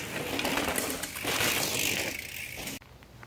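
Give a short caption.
Mountain bikes passing over dirt jumps and berms.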